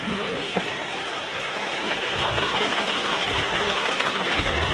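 Steady rush of running water, with a hand swishing through a bucket of muddy water to wash the toys. It grows a little louder about halfway through.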